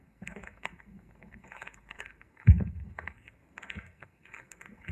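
Handling and opening of Pokémon card packaging: scattered clicks and crinkly rustles, with one sharp knock about halfway through.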